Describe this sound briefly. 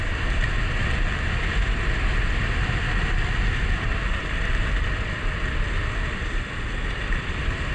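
Wind buffeting an action camera's microphone while skiing downhill, over the steady hiss and scrape of skis running on groomed snow.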